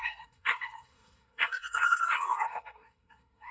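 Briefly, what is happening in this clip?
Hungry Siberian husky puppies whining and yipping in high, wavering calls: four bursts.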